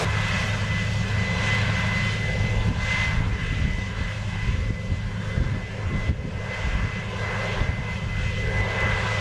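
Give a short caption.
Case IH 8010 combine harvester running under load while harvesting barley.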